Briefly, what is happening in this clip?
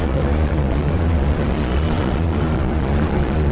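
Steady low rumble of vehicles on the street, with indistinct voices now and then and a couple of sharp clicks late on.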